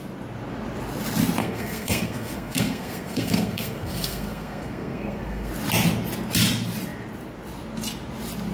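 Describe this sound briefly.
Kitchen knife cutting a round slice of watermelon into wedges: irregular sharp clicks and knocks as the blade cuts through the hard rind and strikes the metal plate beneath.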